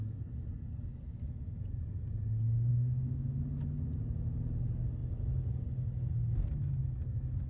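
Car engine and road noise heard from inside the cabin: a steady low drone that climbs slightly about two and a half seconds in as the car pulls away and picks up speed.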